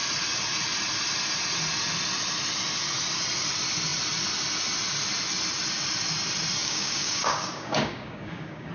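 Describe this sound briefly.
Steady hiss of compressed air from an industrial robot's vacuum suction-cup gripper holding a glass windscreen.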